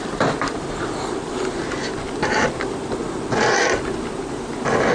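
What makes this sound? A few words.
thread tap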